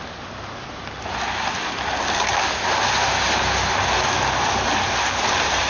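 A blue plastic barrel dragged on a rope across arena sand behind a walking horse. It gives a steady scraping rush that starts about one and a half seconds in and keeps going.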